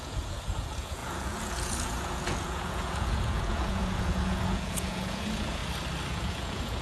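Engine and road noise of a moving vehicle, heard from on board: a steady low hum with rumble, loudest from about three to four and a half seconds in.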